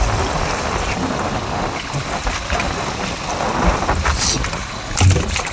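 Steady rush of wind and water around a small fishing boat at sea, with one loud thump on the boat about four and a half seconds in.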